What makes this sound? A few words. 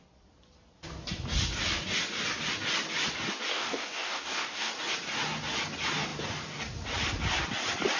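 scrubbing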